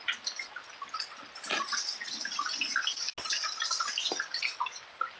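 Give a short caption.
Light rain falling, drops dripping and pattering in many scattered small ticks.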